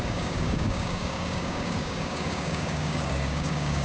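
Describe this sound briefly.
Bobcat T190 compact track loader's diesel engine running steadily as the machine works into a dirt bank.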